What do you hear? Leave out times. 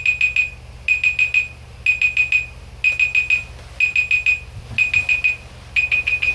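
Phone alarm beeping.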